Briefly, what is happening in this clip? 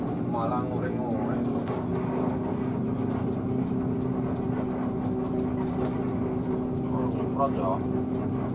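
Inside a Hino RK8 bus creeping around a terminal: a steady drone from its diesel engine and cabin.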